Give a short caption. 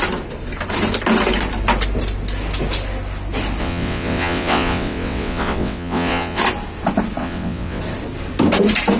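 Irregular clicks, knocks and clatter of sheet-metal and plastic computer parts as ribbon cables and connectors are pulled off drives and a motherboard in an old PC case.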